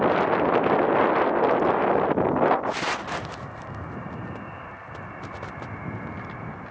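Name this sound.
jet airliner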